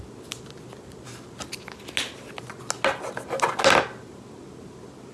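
EOS stick lip balm's plastic tube being handled and its cap pulled off to smell it: a few faint plastic clicks and rustles, with a sharp click about two seconds in and a cluster of louder clicks around three to four seconds in.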